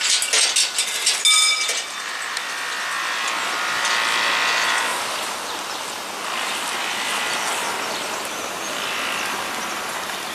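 Mechanical bell on a historic crank-operated level-crossing barrier ringing in quick, repeated strikes, which stop about one and a half seconds in. A softer, steady noise follows that swells and fades twice.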